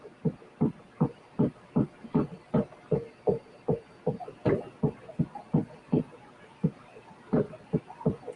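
A small applicator works chalk paste through a silk-screen transfer in short, repeated strokes, about two to three a second.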